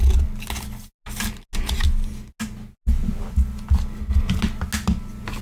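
Light clicks and taps of trading cards and a hard plastic card case being handled on a tabletop. The sound cuts in and out, dropping to silence a few times.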